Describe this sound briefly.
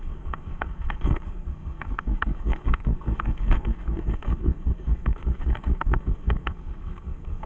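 Mountain bike rattling and clattering over a rough dirt singletrack: a dense run of irregular knocks and clicks from the bike and camera mount jolting on the bumps, over a steady low rumble.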